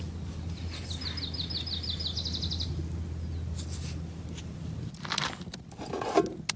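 A bird sings a run of high chirps that quicken as they go, over a steady low hum that stops about four and a half seconds in. A few light clicks and knocks follow near the end.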